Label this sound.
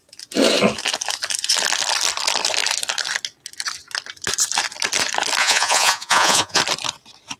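card pack wrapper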